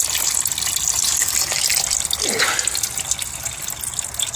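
Engine coolant draining from an open radiator drain plug in thin streams, splashing and trickling steadily into a plastic drain pan, growing slightly fainter toward the end.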